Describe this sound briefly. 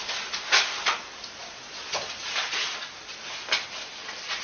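Sheets of paper rustling as pages in a folder are leafed through, in short irregular strokes.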